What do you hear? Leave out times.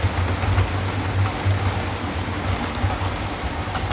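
Bachmann OO gauge model locomotive and its coaches running along the layout's track: a steady rushing rattle of small wheels on rail, with a low motor hum and scattered small clicks.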